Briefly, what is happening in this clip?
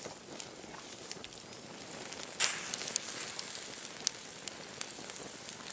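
Wood campfire crackling, with sharp irregular pops over a steady faint hiss.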